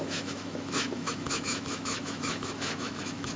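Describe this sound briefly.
Charcoal pencil shading on sketchbook paper.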